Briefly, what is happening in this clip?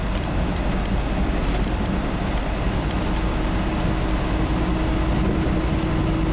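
Semi-truck on the highway: steady engine drone and road noise, with light rattles and clicks now and then.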